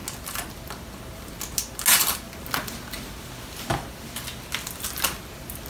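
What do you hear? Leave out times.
Shrink wrap on a Blu-ray case being cut and pulled open with scissors: scattered plastic crinkles, snips and clicks.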